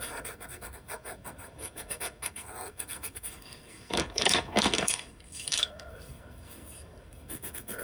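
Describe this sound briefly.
Coloured pencil shading on paper: quiet, fast back-and-forth rubbing strokes in long runs with short pauses.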